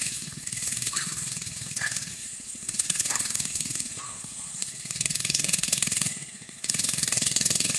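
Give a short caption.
Small engine of a child's mini bike running as it is ridden, its sound rising and falling with several brief dips.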